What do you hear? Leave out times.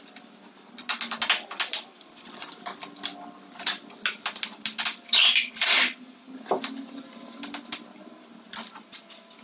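Irregular small scrapes, clicks and taps of hand work along a sawn-out screed edge beside the tile edge, with loose crumbs of screed being scraped and picked out.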